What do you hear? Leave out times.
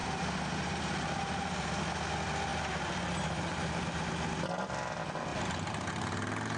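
Two lifted garden-tractor engines running hard as the machines push against each other nose to nose.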